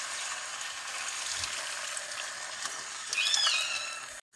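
Beef and potatoes sizzling softly in a steel pot as tomato sauce is poured over them, with a short high squeal about three and a half seconds in.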